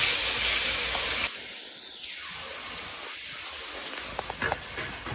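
Food sizzling in a nonstick frying pan as it is stirred with a spatula, cutting off abruptly a little under one and a half seconds in. A much quieter hiss follows, with a few light clicks as the food is tipped from the pan onto a plate.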